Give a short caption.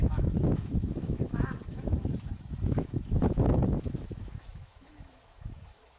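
Low, irregular buffeting noise on the camera's microphone, with a few faint voices.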